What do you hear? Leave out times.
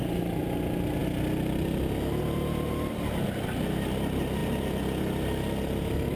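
Go-kart engine running hard, heard close up from the kart.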